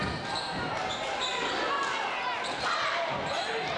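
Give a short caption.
A basketball being dribbled and bounced on a hardwood gym floor during game play, with a steady background of crowd voices in the gymnasium.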